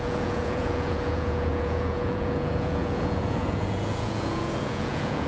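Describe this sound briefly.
EMD diesel-electric locomotive engines running, their engine note shifting up and down as a locomotive moves through the yard.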